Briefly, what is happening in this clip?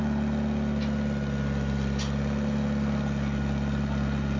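A vehicle engine idling steadily close by.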